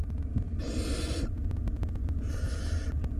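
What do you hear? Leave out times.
Barn owl nestlings giving their begging calls.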